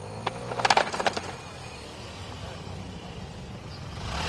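Small motor scooter engine running at low speed through a slalom, with a quick run of sharp clacks about a second in. The engine revs up near the end, rising and then falling in pitch.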